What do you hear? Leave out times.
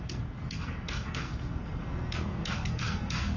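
Short, sharp scraping or snipping sounds of handwork on a mesh fish trap.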